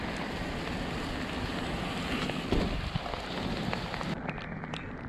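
Heavy rain falling: a steady hiss with many single drops clicking close by. About four seconds in, the highest part of the hiss cuts off abruptly.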